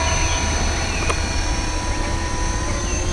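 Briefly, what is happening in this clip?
Small propeller aircraft's motor and propeller running steadily with a high whine.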